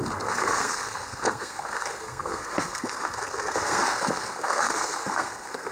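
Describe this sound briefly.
Seawater lapping and splashing against a windsurf board drifting in light wind, in uneven gushes and surges.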